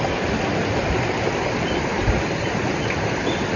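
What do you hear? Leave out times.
Shallow rocky creek flowing, a steady hiss of water over stones, with a few sharp clicks here and there.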